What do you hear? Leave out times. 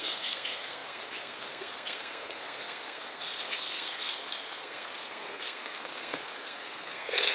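Outdoor countryside ambience of insects and birds.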